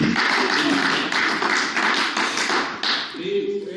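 A group of people clapping in applause, dying away after about three seconds, with a voice faintly heard as it fades.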